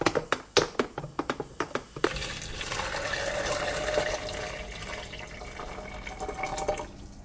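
A run of quick, sharp clinks of a metal spoon stirring in a glass measuring jug, then hot baking-soda water poured into a foil-lined glass, running steadily for about five seconds before stopping.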